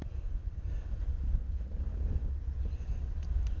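Wind buffeting the camcorder microphone: a steady low rumble, with a couple of faint clicks.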